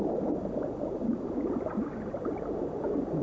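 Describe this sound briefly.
Underwater bubbling and gurgling: a dense, crackly stream of bubble sounds that swells and eases in slow waves.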